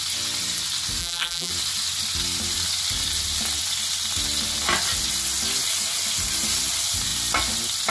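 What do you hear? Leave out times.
Margarine melting and sizzling in a hot ridged grill pan, a steady frying hiss with a few sharp clicks.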